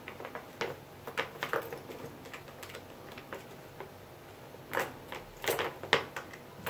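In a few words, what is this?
cat toy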